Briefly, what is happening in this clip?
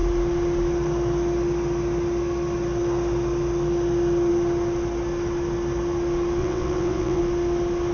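Samsung POWERbot robot vacuum running, its suction motor giving a steady hum with a constant mid-pitched whine over a hiss of moving air. A low rumble rises and falls underneath.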